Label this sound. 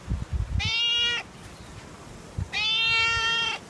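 cat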